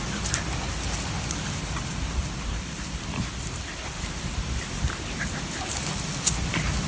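Two small dogs play-fighting on grass, scuffling, with faint short vocal sounds from the dogs now and then.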